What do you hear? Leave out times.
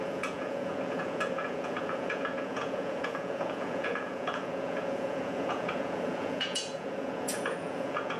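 Steady roar of a propane forge burner, with irregular metallic clinks and knocks of steel tongs against a quench cylinder as hot armor scales are stirred in the quench.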